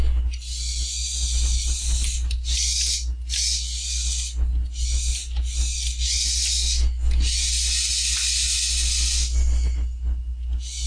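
ROBOTIS PLAY 700 dog robot's drive motors running in short spells as it is driven by remote control, heard as a high hiss that starts and stops about eight times. A steady low hum runs underneath.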